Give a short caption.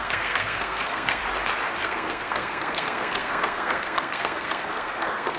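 Church congregation applauding steadily.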